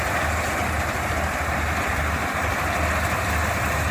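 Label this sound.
combine harvester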